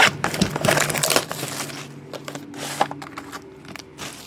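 Foil-wrapped trading card packs crinkling as they are handled, with a loud burst of crinkling in the first second and a half, then lighter rustles and a few sharp clicks.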